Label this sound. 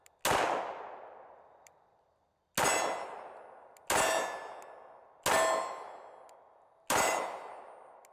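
pistol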